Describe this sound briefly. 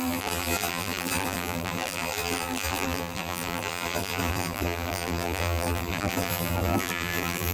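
CNG Peterbilt 320 garbage truck's automated side-loader arm lifting and tipping a plastic recycling cart, with repeated clatters and knocks over the running engine and hydraulics.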